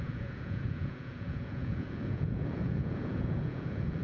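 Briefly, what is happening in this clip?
Wind rushing over the microphone of a motorcycle at road speed, with the bike's engine running steadily underneath. There are a few brief, stronger gusts.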